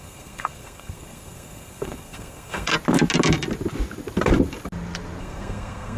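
Loud knocks and clatter of gear being handled on a bass boat's deck, loudest about two and a half and four seconds in, followed by the steady low hum of the boat's electric trolling motor starting about four and a half seconds in.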